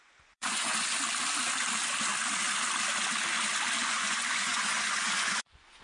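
Small rocky creek running and splashing over stones, a steady rush of water that starts suddenly about half a second in and cuts off abruptly near the end.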